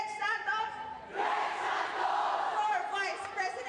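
A woman shouting a rallying cry through a microphone and PA. From about one and a half seconds in, a crowd cheers and yells back, and the shouting voice returns near the end.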